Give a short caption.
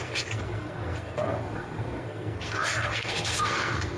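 Paper rustling as the pages of a paperback book are handled and turned, a few short sharp rustles over a low steady hum.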